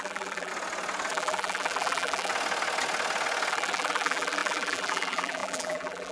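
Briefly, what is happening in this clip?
Massey Ferguson 2220 tractor's diesel engine running steadily under load while it drives a rear-mounted mower through grass, the sound swelling and easing a few times.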